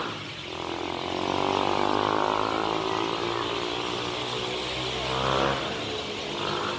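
A dense flock of birds chattering in roadside trees as they gather to roost at dusk. A road vehicle's engine passes between about a half and five and a half seconds in, its pitch bending up and down.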